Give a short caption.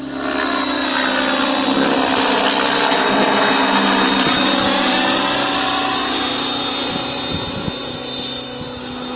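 Align T-Rex 600E Pro electric RC helicopter in flight: a steady motor whine and rotor noise.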